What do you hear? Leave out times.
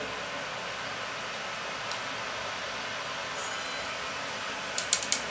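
Steady, even hiss of background noise.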